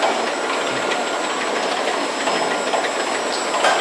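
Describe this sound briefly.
Car-factory assembly-line noise.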